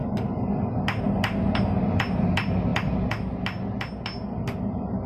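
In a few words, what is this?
forging hammer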